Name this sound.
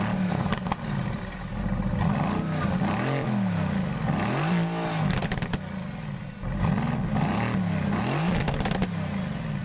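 car engine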